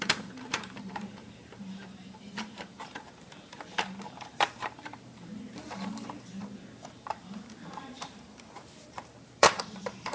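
Irregular plastic clicks and knocks from a toy remote-control car's body and wheel parts being handled and fitted together, with one sharper knock near the end.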